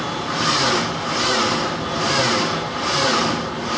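2002 Mini Cooper's 1.6-litre engine cranking slowly on its starter, labouring and swelling about once a second. The starter is drawing huge current surges of 300 to 400 amps, which points to a mechanical drag rather than a battery, cable or starter fault; the drag is later traced to a seized alternator on the serpentine belt.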